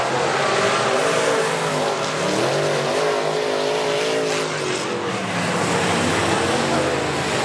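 Several dirt-track race car engines running hard, their pitch rising and falling as the cars go around the track. The sound fades out near the end.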